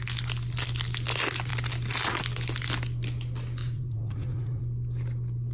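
Foil wrapper of an Upper Deck hockey card pack being torn open and crinkled, loudest in the first three seconds, then quieter handling, over a steady low hum.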